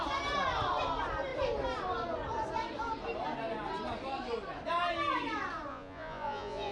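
Several children's voices shouting and calling out over one another, with chatter behind them. The calls come loudest near the start and again about four and a half seconds in.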